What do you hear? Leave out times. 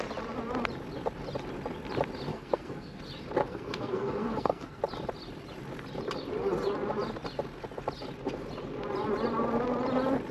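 Electric-assist motor of an e-bike whining.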